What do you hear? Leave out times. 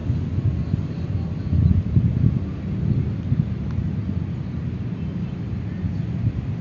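Wind buffeting the microphone in uneven gusts: a low rumbling noise that swells and fades.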